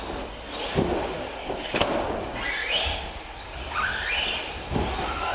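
Radio-controlled short-course trucks' electric motors whining and rising in pitch as they accelerate, several times over. Several thumps and knocks from the trucks hitting the track.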